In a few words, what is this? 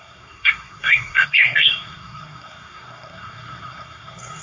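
bulbul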